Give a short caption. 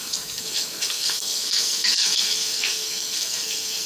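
Rice being stir-fried in a frying pan: a spatula scrapes and clacks against the pan in quick, irregular strokes, over a steady sizzle of hot oil.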